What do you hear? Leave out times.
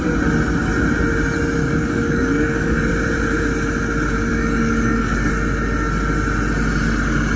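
Engine of a wheel loader running as it works in the feedlot, its pitch shifting a little as the revs change, over a steady low rumble.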